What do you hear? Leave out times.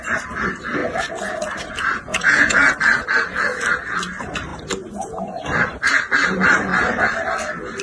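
Close-miked chewing of crisp vegetables: repeated crunches and wet mouth sounds as bites of pepper, broccoli and lettuce stem are eaten.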